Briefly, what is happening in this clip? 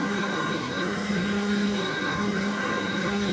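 Steady whine and hum of running HDPE pipe-production machinery, with several constant high tones over a low drone that swells and drops off irregularly.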